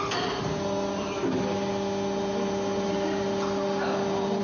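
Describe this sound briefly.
Aluminium die casting cell running.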